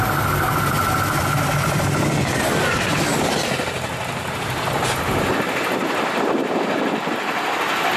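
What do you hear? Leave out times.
Japanese level crossing warning bell ringing in a steady repeating ding.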